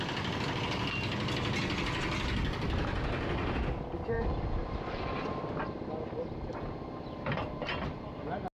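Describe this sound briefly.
Workshop noise.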